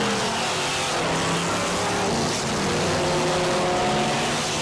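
Historic racing cars at high revs on a circuit. One engine note falls away around the start as a car passes, and from about halfway the engines of the next cars, a Jaguar E-type among them, come in as they approach at speed.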